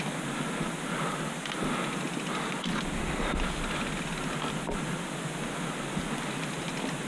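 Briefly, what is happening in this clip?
A mountain bike moving slowly over logs and mud.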